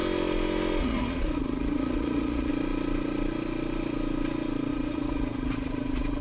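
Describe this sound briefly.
Dirt bike engine running while riding, its pitch rising and falling with the throttle.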